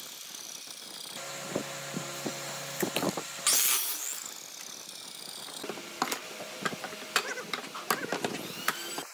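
Electric miter saw running and crosscutting through a bundle of wooden strips, loudest at the cut about three and a half seconds in, its blade's whine falling away afterwards. Sharp knocks and clicks of the wood being handled come in between.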